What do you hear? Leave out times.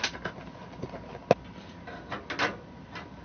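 Paper and cardboard rustling and scraping as a PC case fan's packaging and instruction sheet are handled.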